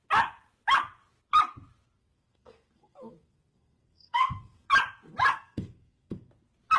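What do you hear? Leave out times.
A fluffy puppy barking at its own reflection in a mirror: short, sharp yapping barks in quick runs of two to four, more than a dozen in all, with brief pauses between the runs.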